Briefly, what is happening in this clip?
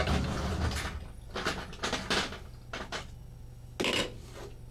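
Irregular clicks, taps and short rustles of small objects being handled on a wooden table.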